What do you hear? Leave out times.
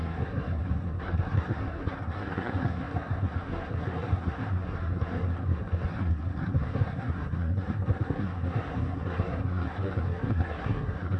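Motorcycle cruising at freeway speed, heard from a camera mounted on the bike: steady wind noise on the microphone over a low drone of engine and road noise.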